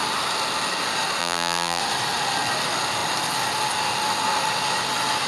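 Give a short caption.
Steady running noise of a model train's small electric motor and its wheels rolling on the track.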